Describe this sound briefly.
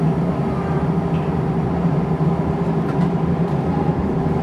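Shin-Keisei electric commuter train running along the track, heard from inside the front car.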